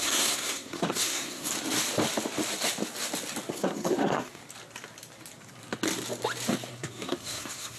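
A toy set's box being handled and moved: scattered taps, rustles and crinkles of the packaging, with a couple of louder knocks.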